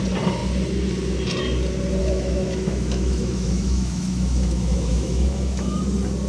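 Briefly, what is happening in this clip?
Hydraulic excavator diesel engines running with a steady low drone, with crowd voices over it.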